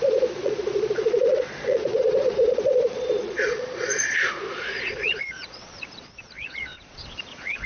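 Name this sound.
birds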